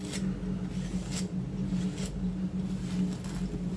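Hairbrush being pulled through long hair: a soft swish with each stroke, roughly once a second, over a steady low hum.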